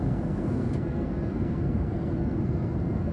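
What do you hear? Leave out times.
Airbus A220-100's Pratt & Whitney PW1500G geared turbofans at takeoff power, heard inside the cabin behind the wing.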